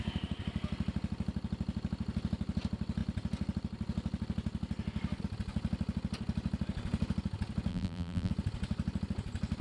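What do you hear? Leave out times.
Small riding-mower engine running steadily at idle, its firing pulses even and unbroken.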